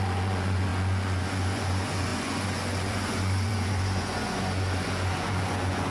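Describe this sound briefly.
Passenger train passing close by: a steady low drone under the rumble and hiss of wheels on the rails.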